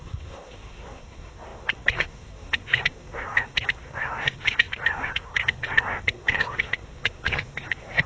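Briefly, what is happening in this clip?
Rain quail calling over and over: quick clusters of sharp, high notes repeated with short gaps, a quail-call lure recording used to draw birds to the nets.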